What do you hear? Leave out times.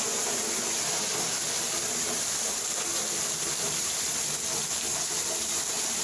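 Heavy rain pouring down, a loud steady hiss of drops hitting the lawn, paving and porch floor.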